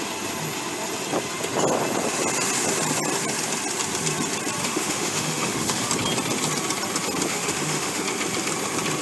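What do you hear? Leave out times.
Cat amphibious excavator's diesel engine running while its pontoon track chains clank and rattle as it drives through the water. The noise grows louder and rougher.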